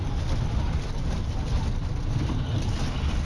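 Intercity bus's diesel engine running, heard from inside the cabin with road noise as a loud, steady low rumble.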